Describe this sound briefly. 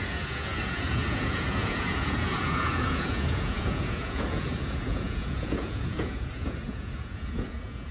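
SECR O1 class 0-6-0 steam locomotive approaching slowly with a steady hiss of steam, growing louder as it comes alongside. After a sudden cut, passenger coaches roll past close by with a louder low rumble and clatter of wheels on the rails.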